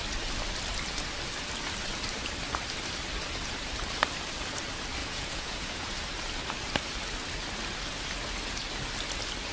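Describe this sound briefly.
Steady rain falling on leaves and a wet path, an even hiss with scattered louder single drips.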